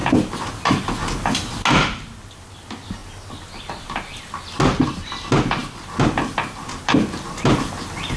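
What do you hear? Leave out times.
Blue corrugated plastic hose being pushed onto a fitting and a hose clamp tightened on it with a hand tool: irregular clicks, knocks and rattles all the way through, with a few louder sharp knocks.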